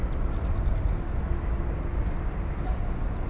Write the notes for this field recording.
Sitting below the bridge, Binaural recordings, ( Proposal to turn up the volume ), Zoom H4n+ Soundman OKM II